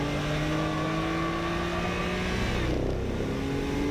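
Car engine heard on board, accelerating hard with its pitch climbing steadily, then dropping quickly about three seconds in as it shifts up a gear, and climbing again.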